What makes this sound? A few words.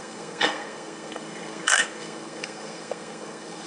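spoon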